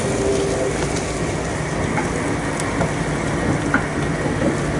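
Ribeye steak sizzling over glowing mesquite charcoal with whisky wood chips: a steady hiss with a few faint pops.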